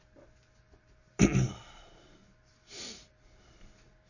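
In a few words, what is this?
sneeze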